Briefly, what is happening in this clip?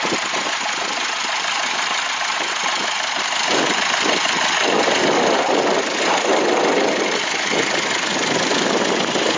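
Grey Ferguson TE20 tractor engine running under load while pulling a plough through stubble, its level rising and falling.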